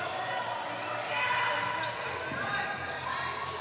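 Indoor basketball arena sound during live play: indistinct voices of players and spectators echoing in the hall over a steady background hubbub, with the sounds of the game on the court.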